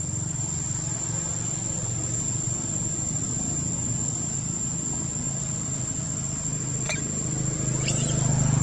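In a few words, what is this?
traffic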